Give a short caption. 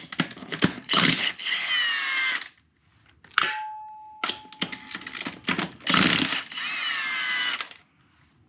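Pneumatic impact wrench running in a series of loud bursts, whirring and hammering as it spins the wheel's lug nuts off.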